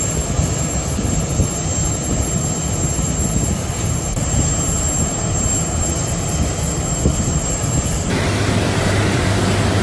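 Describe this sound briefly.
Jet aircraft running on an airport apron, heard in several cuts.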